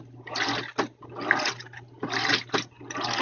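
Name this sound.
washing machine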